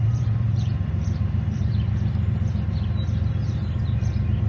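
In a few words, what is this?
engine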